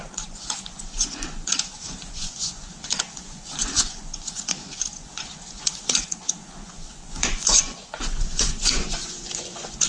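Pliers working the cotter pin out of a front CV axle nut: irregular small metal clicks and scrapes, with a cluster of sharper clicks about three-quarters of the way through.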